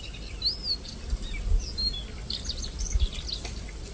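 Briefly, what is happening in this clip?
Small birds chirping and calling, many short high notes scattered throughout.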